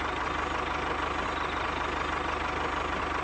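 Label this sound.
toy tractor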